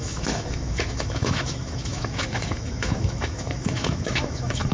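Pickleball rally: paddles hitting the plastic ball with sharp pocks, the loudest about half a second and one and a half seconds in, then lighter hits, with shuffling footsteps on the hard court.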